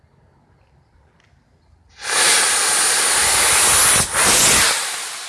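Two D-size model rocket engines burning on a toy rocket car: a loud rushing hiss that starts suddenly about one and a half seconds in, holds steady, then fades as the car moves away.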